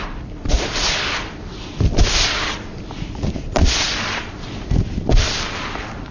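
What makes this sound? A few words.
sand cement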